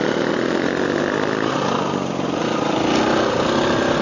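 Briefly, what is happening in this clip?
Husqvarna FE350 four-stroke single-cylinder dirt bike engine heard from on board while riding, its note rising and falling several times as the throttle is opened and closed.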